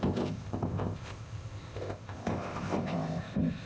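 Scattered light knocks, clicks and rubs of a wooden sliding bevel and strips of timber being handled and set against one another while an angle is marked, over a steady low hum.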